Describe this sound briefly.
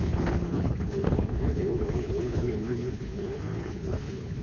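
Jet ski engine running and revving up and down in pitch under a steady rush of water.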